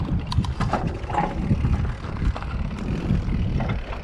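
Mountain bike riding on a dirt trail: a steady low rumble of wind on the microphone with scattered clicks and rattles.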